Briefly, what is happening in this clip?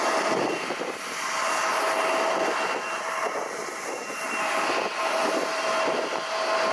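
Jet aircraft engines running at an airport, heard at a distance: a steady whine over a broad rushing noise that grows gradually louder.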